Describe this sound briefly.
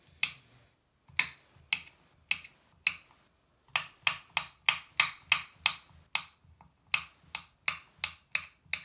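Kitchen knife chopping a crumbly bubble bar on a cutting board.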